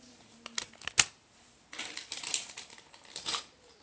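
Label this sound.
dog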